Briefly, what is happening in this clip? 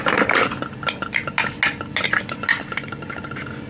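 Hard plastic toy food pieces clacking and knocking against each other and the table as hands rummage through them, in irregular clicks, with a few longer rasps as hook-and-loop fastened halves are pulled apart.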